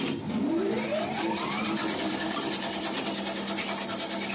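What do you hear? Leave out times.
A few loud knocks.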